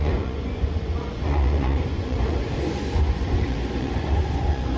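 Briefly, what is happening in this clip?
Nankai 30000 series limited express train pulling into the platform: a steady low rumble, with the wheels knocking over rail joints several times as the cars pass.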